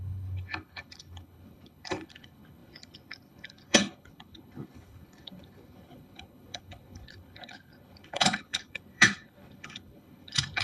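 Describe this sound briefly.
Small plastic clicks and taps of a battery-powered toy train's plastic chassis, battery and body parts being handled and fitted together.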